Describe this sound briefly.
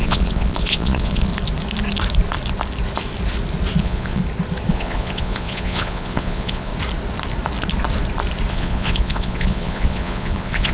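Yorkie puppy eating raw meat close to a microphone: wet chewing and mouth smacking, many small irregular clicks throughout.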